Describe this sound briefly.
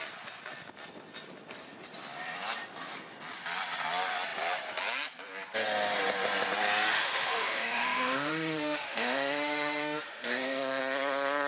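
Dirt bike engines revving hard, the pitch climbing and dropping over and over as the bikes accelerate and shift.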